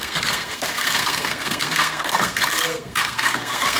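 Basting brush dabbing and stroking sticky glaze onto a ham in a disposable aluminium foil pan: a patter of small, quick clicks and scrapes.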